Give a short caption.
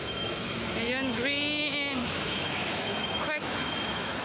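Busy city street traffic noise with pedestrians passing.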